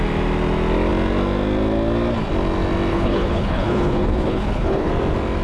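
KTM RC single-cylinder sport bike engine pulling on the road: its pitch climbs for a couple of seconds, drops sharply near the middle at a gear change, then holds steady with two brief breaks. Low wind rumble on the helmet microphone runs underneath.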